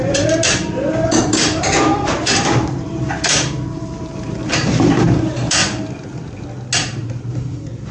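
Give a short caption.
Irregular metallic clicks and taps of sewing machine parts being handled and fitted.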